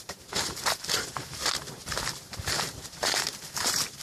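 Footsteps through dry grass and dead leaves, a short rustling crunch with each step at an even walking pace.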